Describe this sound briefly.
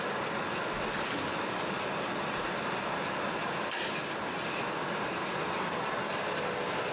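Motorized toy roller coaster built from plastic construction rods running: its lift motor gives a steady mechanical whir.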